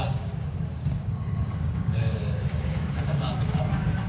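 A man speaking to an audience in a hall, over a steady low rumble.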